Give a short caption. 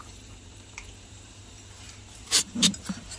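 A spoon stirring beaten egg mixture in a glass bowl: faint soft ticks and squishing.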